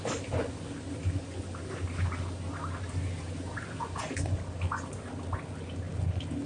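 Kitchen background: a steady low hum with scattered light clinks and knocks of utensils and dishes, and some trickling or dripping water.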